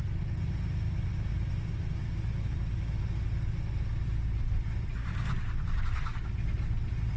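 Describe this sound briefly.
Scania OmniCity articulated city bus under way, its engine running with a steady low drone.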